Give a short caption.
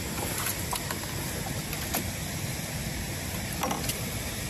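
Steady rush of flowing river water and wind around an aluminium boat, with a handful of short sharp ticks as a wet cast net is hauled up out of the water over the hull's side.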